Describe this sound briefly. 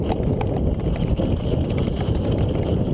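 Downhill mountain bike descending a wet, muddy trail, heard from a camera on the bike: a steady loud rumble of wind on the microphone and tyres on mud, with scattered clicks and knocks from the bike over the ground.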